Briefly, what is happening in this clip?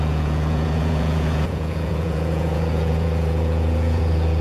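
Heavy log truck's diesel engine running at a steady pitch.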